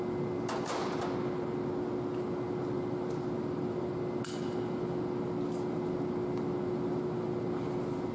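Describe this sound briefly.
Steady workshop hum with a constant droning tone, broken by a few sharp metallic clicks and clinks from a wrench on the camshaft gear bolts as they are loosened and retorqued.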